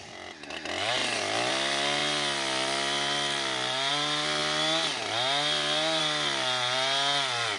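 Petrol chainsaw revving up about half a second in and cutting at full throttle through a privet's dense root ball and soil. Its engine pitch sags twice under load and recovers, then drops back toward idle near the end.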